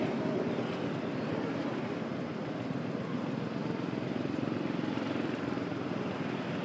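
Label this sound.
ambient noise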